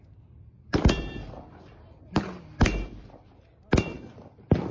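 About six rifle shots, sharp reports with a short echoing tail, some following closely on one another. A brief metallic ring follows two of them.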